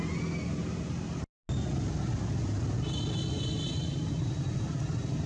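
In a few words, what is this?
engine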